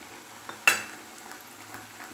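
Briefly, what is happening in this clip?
A steel spoon scraping and clinking against a steel kadhai as thick, cooked besan zunka is stirred, over a faint steady sizzle from the pan on the flame.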